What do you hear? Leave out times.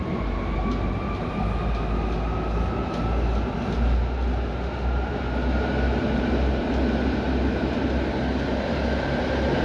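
1965 ASEA M28 tram running, its traction motors whining in a pitch that climbs smoothly and steadily as it accelerates.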